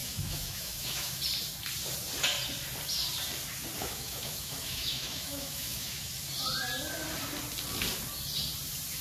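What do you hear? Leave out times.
Water from a garden hose rinsing a horse's coat.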